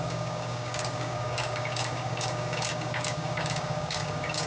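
Light, fairly regular clicking, about three clicks a second, over a steady low electrical hum.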